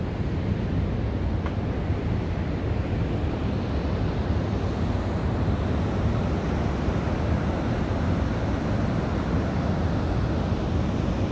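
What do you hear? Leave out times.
Steady rushing of a mountain stream flowing through a deep rocky gorge below, an unbroken roar of water.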